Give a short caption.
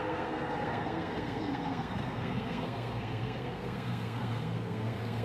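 Racing jet ski engines running hard, a steady drone whose pitch shifts up and down as the craft throttle through the turns.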